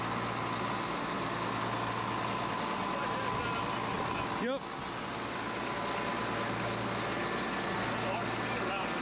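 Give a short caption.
Large diesel engine idling steadily.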